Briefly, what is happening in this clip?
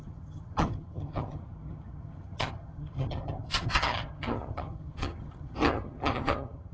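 Ratchet straps being undone from a loaded trailer: a series of metal clanks and knocks.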